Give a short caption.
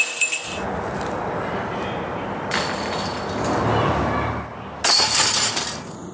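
Disc golf discs striking the metal chains of a basket.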